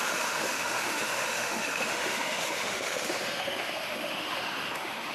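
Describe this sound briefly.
Shallow stream water pouring over a rock ledge and splashing into the water below, a steady rushing noise.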